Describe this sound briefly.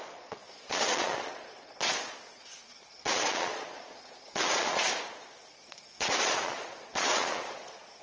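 Multi-shot fireworks cake.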